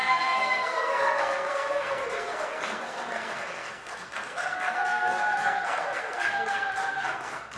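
Audience applauding, with long drawn-out whooping cheers: one right at the start and another around the middle.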